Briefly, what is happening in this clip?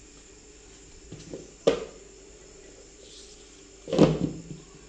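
Kitchenware being handled: a casserole lid and metal utensils knocking and clattering in about five separate knocks.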